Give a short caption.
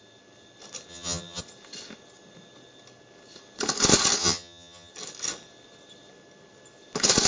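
Small clicks, taps and light rattles of hands fitting a pair of case fans with wire grilles onto a CPU heatsink inside a computer case.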